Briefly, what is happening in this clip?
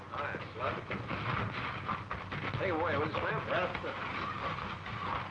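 Indistinct voices talking over the steady low hum of an old optical film soundtrack.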